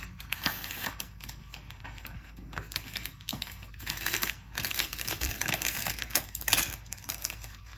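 A Pepero biscuit-stick box and its wrapper being handled and opened by hand: irregular crinkling and rustling of cardboard and plastic packaging, with the loudest rustles about four and a half and seven seconds in.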